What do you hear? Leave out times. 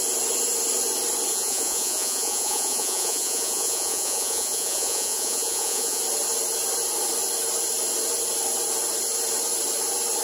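Electric tilt-head stand mixer running steadily, its dough hook kneading a sticky, still-loose bread dough in a steel bowl. The motor's even hum and hiss holds unchanged throughout.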